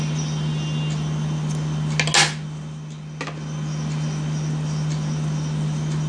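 A steady low hum, with one sharp knock about two seconds in and a fainter click about a second later.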